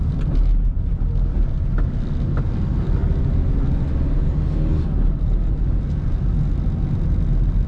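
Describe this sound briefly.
A car driving: a steady engine and road rumble, with the engine note drifting slightly up and down.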